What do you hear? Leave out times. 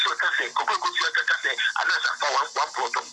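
Speech only: a person talking without pause.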